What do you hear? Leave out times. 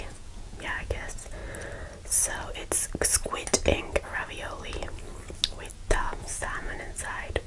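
Close-miked eating sounds: soft, breathy mouth and chewing noises heard much like whispering, broken by sharp clicks of a metal fork on a ceramic plate.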